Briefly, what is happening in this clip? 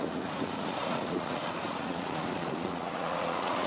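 Several motorcycle engines running at low speed, the pitch rising and falling as throttles open and close during slow tight turns, over a steady bed of outdoor noise.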